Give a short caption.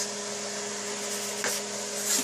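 Yellow plastic tool case being unlatched and opened: a few sharp plastic clicks and knocks.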